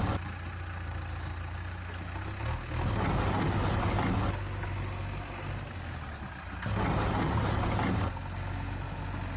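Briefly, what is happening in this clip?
Heavy vehicle engine idling steadily with a low hum.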